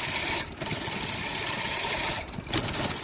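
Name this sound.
power tool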